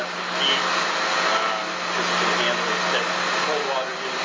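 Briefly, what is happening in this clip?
A man talking over a steady mechanical hum from boiler-room equipment.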